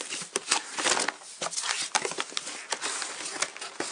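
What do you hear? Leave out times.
Cardboard tool-kit box being opened by hand.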